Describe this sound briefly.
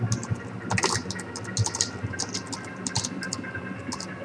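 Computer keyboard typing, faint, in irregular bursts of quick keystrokes.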